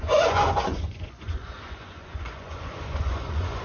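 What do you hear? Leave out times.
Plexiglass scraper drawn slowly through a thick layer of wet acrylic paint on canvas: a faint, soft rubbing smear.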